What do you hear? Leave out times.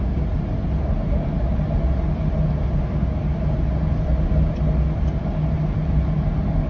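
Car driving through a road tunnel, heard from inside the cabin: steady road and engine rumble with a constant low drone.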